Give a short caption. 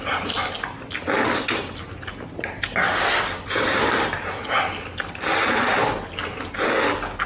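A person slurping instant noodles in big mouthfuls.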